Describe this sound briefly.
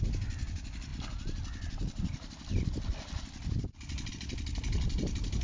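Steady low engine hum.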